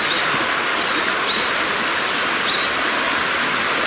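Outdoor ambience: a steady soft hiss with a few faint, short bird chirps now and then.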